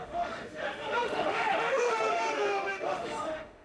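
A crowd of protesters scuffling with riot police: many voices talking at once. It stops a little before the end.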